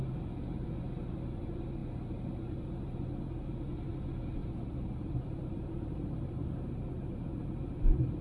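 Steady low rumble of a Honda Civic driving, with engine and road noise. One short, loud low thump comes about seven and a half seconds in.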